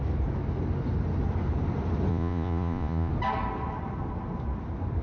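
Steady rumble of city street traffic with one short vehicle horn honk about three seconds in.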